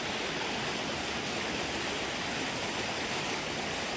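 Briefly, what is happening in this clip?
Steady rushing of a river in flood, its muddy water running high after heavy rain.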